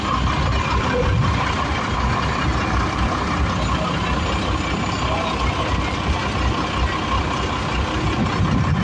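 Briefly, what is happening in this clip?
Truck engine running to drive an XCMG SQ8ZK3Q truck-mounted knuckle-boom crane as the boom is moved, a steady high whine over the engine's rumble.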